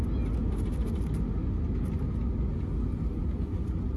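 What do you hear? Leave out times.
Cabin noise of an Airbus A320neo rolling out on the runway after touchdown, ground spoilers raised: a loud, steady low rumble from the wheels and engines.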